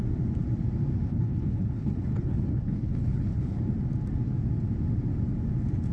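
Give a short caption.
Steady in-cabin rumble of a Boeing 787-9 Dreamliner in its climb after takeoff: engine and airflow noise from its Rolls-Royce Trent 1000 turbofans.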